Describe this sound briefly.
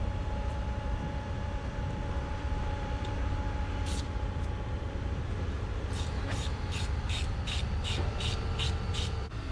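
Steady low rumble, with hand-tool work on the intake piping and hose clamps.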